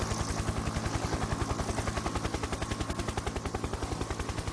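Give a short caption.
Helicopter running, with a fast, even beat of the rotor.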